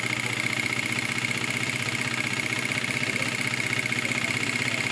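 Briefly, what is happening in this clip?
German-made post-bed glove sewing machine running steadily, stitching a glove. Its motor and needle mechanism make a continuous high whine and hum.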